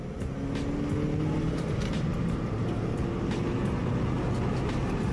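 Engine and road rumble heard from inside a moving car, with the engine note rising slowly as it accelerates. A few light clicks are scattered through it.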